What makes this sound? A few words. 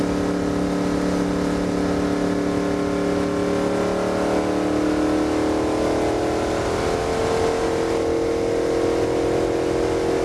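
race car engine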